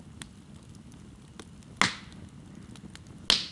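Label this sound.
campfire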